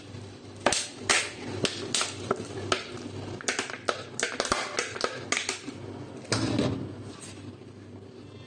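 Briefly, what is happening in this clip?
Potato fries deep-frying in a pan of oil, a steady sizzle.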